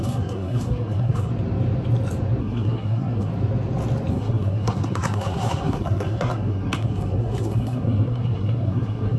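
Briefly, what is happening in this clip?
Close-up chewing and crunching of crispy breaded chicken nuggets, with scattered small mouth clicks and smacks over a steady low hum.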